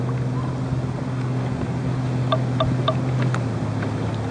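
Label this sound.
boat motor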